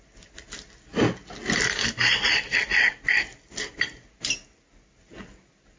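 Knife and fork cutting through a thin, crisp-fried potato rösti: a run of crunching and crackling from the crisp crust, with sharp clicks of the cutlery, between about a half and four and a half seconds in.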